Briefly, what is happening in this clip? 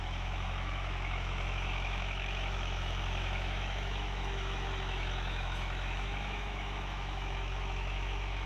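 Farm tractor's diesel engine running steadily under load as it pulls a rigid-tine cultivator through the soil.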